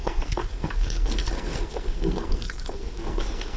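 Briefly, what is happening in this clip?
A person eating whole roasted chicken: chewing and biting with frequent short wet clicks and crunches, and the meat pulled apart by hand.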